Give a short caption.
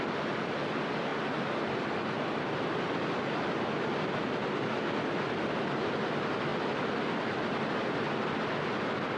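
Sea waves breaking in low lines and washing over a wide, flat sandy beach: a steady, even rush of surf with little rise and fall.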